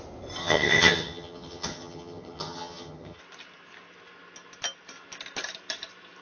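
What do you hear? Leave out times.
Wire-mesh skimmer scraping and clinking against a stainless steel stockpot while cooked vegetables are scooped out of sauce.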